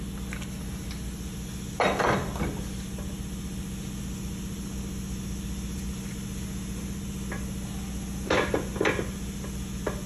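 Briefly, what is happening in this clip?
Hammer blows on the steel yoke of a truck's drive-axle U-joint during its removal: a few scattered sharp metal strikes.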